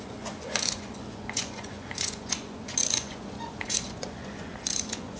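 Hand ratchet on a spark plug socket and extension clicking in short bursts about once a second as it is swung back and forth, backing a spark plug out of a Ford 3.5 L EcoBoost cylinder head.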